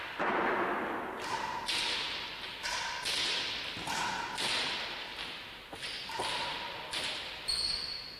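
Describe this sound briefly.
A racquet-sport rally in an enclosed court.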